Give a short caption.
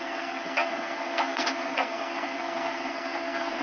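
Old Vendex Headstart III PC running with a steady hum from its fan and drives. Irregular sharp clicks of disk-drive heads seeking come through it while a file operation's progress box is on screen.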